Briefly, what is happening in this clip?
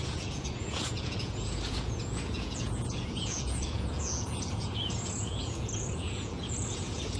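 Outdoor ambience: small birds chirping on and off over a steady low rumble.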